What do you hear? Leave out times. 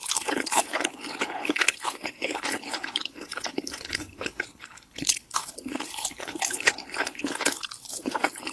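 Close-miked chewing of forkfuls of pesto pasta: steady wet mouth sounds with many small sharp clicks and smacks.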